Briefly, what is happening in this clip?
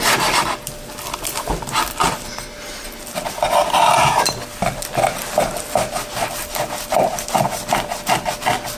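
Knife cutting through the crisp, well-baked crust of a spiral cheese pie (rrethenik) on a wooden board: a run of crunching crackles, with a few longer scrapes of metal against the wooden board.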